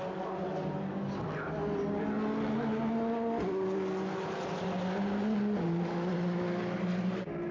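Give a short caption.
Several endurance race cars' engines running hard, their pitch stepping up and down over and over with gear changes as they accelerate and slow.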